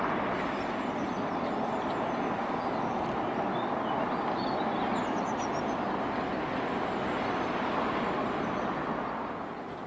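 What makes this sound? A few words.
steam train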